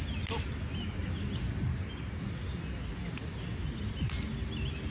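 Sharp smacks of a beach volleyball being hit, one about half a second in and a second, weaker one about four seconds in, over a steady low rumble.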